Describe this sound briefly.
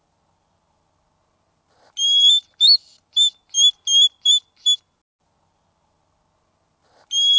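High-pitched whistled chirping from a small animal, in bouts of about seven short notes that end on a falling note.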